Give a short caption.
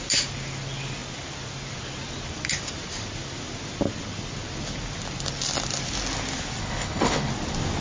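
A match struck and handled to light a Trangia spirit burner.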